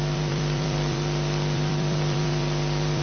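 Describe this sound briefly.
Steady electrical mains hum, a low buzz with evenly spaced overtones, over a layer of hiss.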